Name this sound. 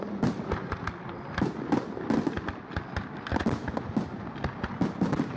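fireworks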